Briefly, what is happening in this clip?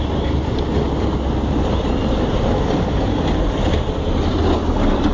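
Outdoor urban ambience.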